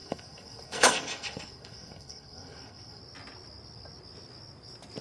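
Crickets chirping in a steady, pulsing high trill, with a brief knock about a second in and a few faint ticks.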